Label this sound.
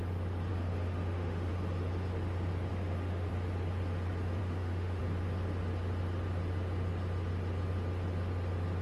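engine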